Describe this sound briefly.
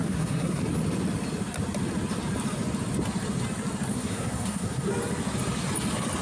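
Motorcycle engine running steadily while the bike rides along a street, heard from on board.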